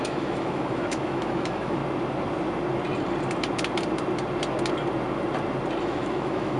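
Steady cabin noise of a Boeing 737-800 in flight, heard at a window seat beside the wing: the CFM56-7B turbofan's drone and the rush of airflow, with a constant low hum. Scattered light clicks sound over it.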